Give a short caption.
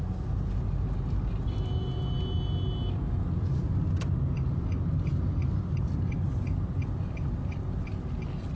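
Car cabin road noise while driving: a steady low rumble of engine and tyres.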